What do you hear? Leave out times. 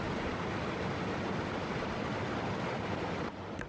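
Steady rushing of a mountain stream.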